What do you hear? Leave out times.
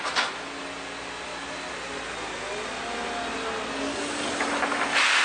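Liebherr LH60 material handler's clamshell grab working in a rail wagon full of crushed stone, the stones rattling and scraping.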